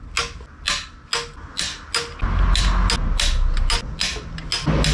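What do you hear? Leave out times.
Torque wrench ratcheting on the flywheel bolts of a VR6 engine.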